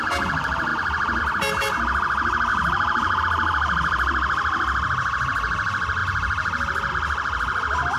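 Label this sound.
siren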